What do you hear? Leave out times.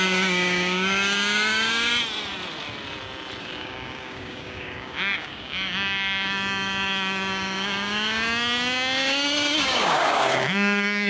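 Tamiya TNS-B nitro RC car's small glow engine, not yet fully run in or tuned, running and revving up and down as the car is driven.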